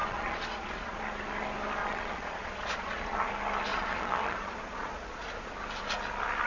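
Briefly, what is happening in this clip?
A steady low engine drone with water splashing and hissing along a hull.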